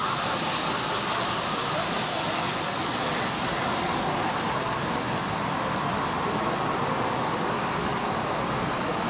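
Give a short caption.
Steady din of a crowded exhibition hall, many voices mixed with model trains running on the layout.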